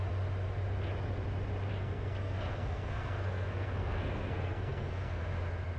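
Motorcycle engine running at a steady cruise with a constant low drone, under heavy wind rush from riding.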